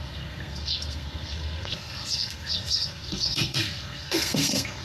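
Birds chirping in short high calls through the first half, then a cluster of sharp knocks and clicks near the end, over a low steady hum.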